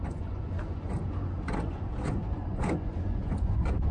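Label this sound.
unscrewing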